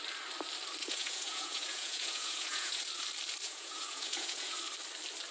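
Water spray hissing and pattering as it showers down onto an elephant's head and back, building a little toward the middle.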